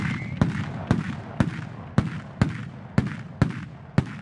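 Mascletà firecrackers (masclets) exploding in a steady rhythm, about two sharp bangs a second, each trailing off in a short echo.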